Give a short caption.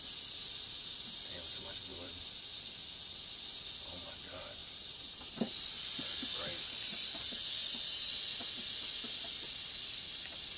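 Eastern diamondback rattlesnake rattling its tail.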